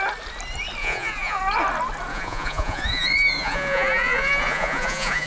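Killer whales calling underwater: a run of calls, one after another, each bending up and down in pitch, with some overlapping, over a low steady hum.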